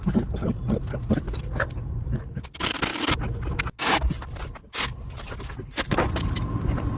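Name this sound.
hand tools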